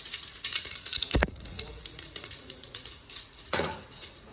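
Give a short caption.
Cumin seeds sizzling in hot refined oil in an aluminium pressure cooker, with many small pops.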